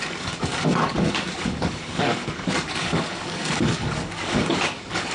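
Plastic wrapping crinkling and cardboard scraping as a heavy car-seat base is pulled out of its box, with a few knocks against the cardboard.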